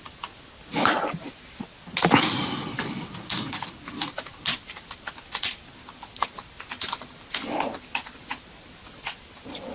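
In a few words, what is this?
computer keyboard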